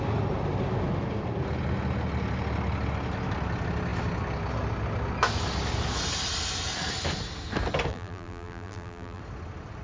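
City bus engine running as the bus pulls up, then a sharp click and a loud air-brake hiss lasting about two seconds, about five seconds in. A clunk follows, and the engine settles to a quieter idle at the stop.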